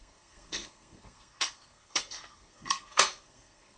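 About five sharp plastic clicks and knocks at uneven intervals, a spring-loaded toy dart gun being picked up and handled.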